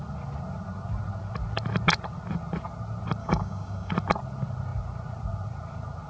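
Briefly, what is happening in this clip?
Steady low rumble with about ten sharp clicks scattered through it.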